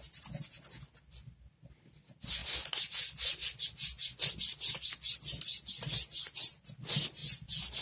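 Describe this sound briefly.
An oiled cloth rubbed back and forth along the rusty steel barrel of an air rifle to clean off the rust, giving a scratchy rubbing sound.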